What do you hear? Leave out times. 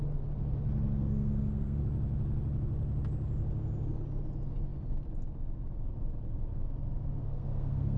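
Peterbilt 379 semi truck's diesel engine droning at highway cruise, heard from inside the cab, its note shifting a few times.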